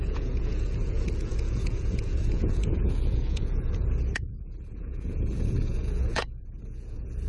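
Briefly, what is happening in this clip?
Steady low rumble and hum of the fishing boat's engine mixed with wind and water noise.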